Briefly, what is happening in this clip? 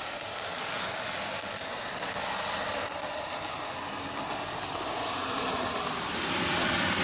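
Greenmax N-gauge Kintetsu 12410 series model train running on TOMIX track: a steady whirring, hissing rumble of the small motor and the wheels on the rails, with occasional light clicks.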